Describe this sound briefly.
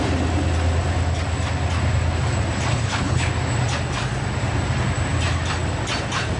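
Diesel freight locomotives running under power with a steady deep engine rumble.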